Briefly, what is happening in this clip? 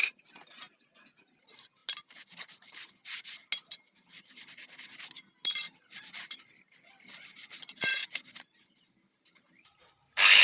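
A rusty curved steel blade scrubbed by hand in a steel pan of water: irregular scraping and rubbing strokes, some sharper than others.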